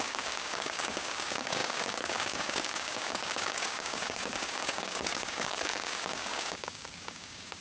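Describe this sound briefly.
Steady rain falling on a tarp overhead: a dense, even hiss of countless drop hits.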